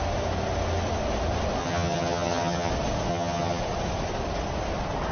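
Water rushing steadily down a water slide, a loud, even rush with a deep rumble beneath it.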